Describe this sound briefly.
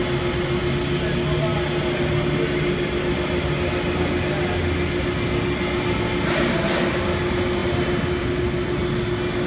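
Gerber Sabre CNC router table running.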